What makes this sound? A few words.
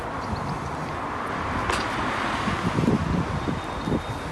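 wind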